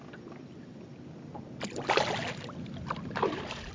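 Water splashing as a smallmouth bass is let go over the side of the boat: a loud splash about two seconds in and a shorter one near the end.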